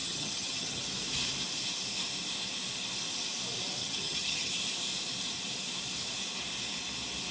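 Steady faint hiss with no other sound: the background noise floor of the recording.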